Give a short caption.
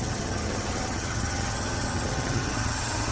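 Tata Indigo CS's four-cylinder diesel engine, with a mechanical injection pump, idling steadily.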